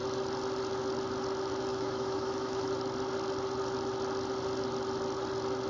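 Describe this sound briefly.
Milling machine spindle running with a steady whine while a tiny #76 bit in a sensitive drill chuck drills an exhaust hole in a small engine cylinder head.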